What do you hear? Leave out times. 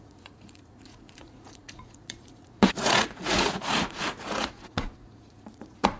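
A large serrated knife sawing through the crisp crust of a toasted, cheese-topped baguette on a wooden board. Later comes a run of quick knife strokes chopping fresh parsley on the board, and further bursts of crunching and scraping.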